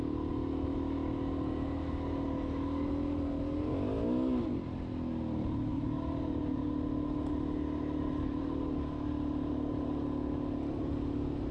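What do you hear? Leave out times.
Suzuki DR-Z400S's single-cylinder four-stroke engine running as the bike is ridden, the revs rising and falling with the throttle. The engine note dips and climbs back up several times.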